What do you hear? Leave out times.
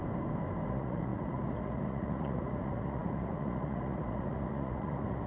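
Steady cabin noise inside a Boeing 767-400ER airliner: an even roar of the engines and airflow, with a thin steady whine on top.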